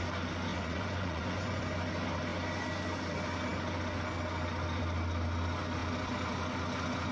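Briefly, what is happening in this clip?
Heavy truck's diesel engine running at low revs as the tipper semi-trailer reverses slowly, a steady low drone.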